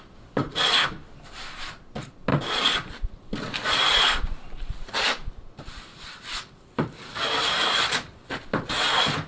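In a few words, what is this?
hand plane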